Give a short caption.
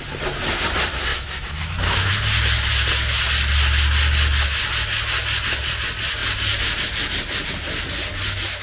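Wiping down the surface of a computer case with isopropyl alcohol: a dry rubbing sound made of quick, even back-and-forth strokes.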